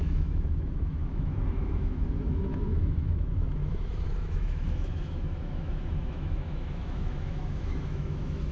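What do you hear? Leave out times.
Car cabin noise while driving: a steady low engine and tyre rumble heard from inside the car.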